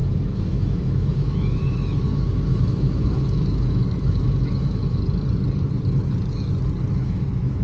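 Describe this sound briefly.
A car's engine and road noise heard inside the cabin while driving slowly.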